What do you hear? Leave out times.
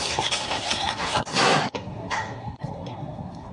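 A spoon stirring thick, wet curry in a steel pressure cooker.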